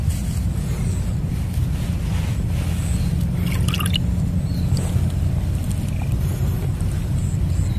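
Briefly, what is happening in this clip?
A steady low rumble.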